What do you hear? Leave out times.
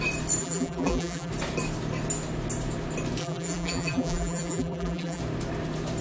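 Metal forks clinking and scraping against bowls with eating noises while noodles are eaten: scattered sharp clicks, a few louder ones, over a steady low hum.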